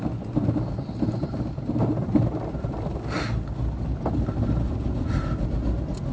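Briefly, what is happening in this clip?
Fiat Tempra SW engine being started.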